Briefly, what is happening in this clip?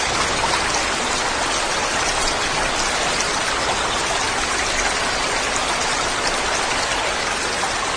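Steady rush of running, trickling water.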